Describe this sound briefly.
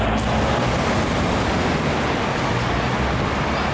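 Steady city road traffic: cars and buses running through a busy intersection.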